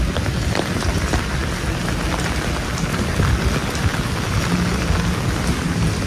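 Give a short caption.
Steady rain falling on wet paving, an even hiss with scattered drop clicks.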